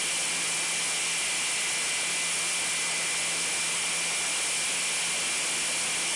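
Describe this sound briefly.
Electric RC glider's motor and propeller running steadily in flight, heard through a camera mounted on the plane: a loud, unbroken rush with a steady high whine over it.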